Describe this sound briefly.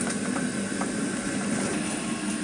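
Steady cabin noise of a jet airliner taxiing: the engines at idle and the air-conditioning hum.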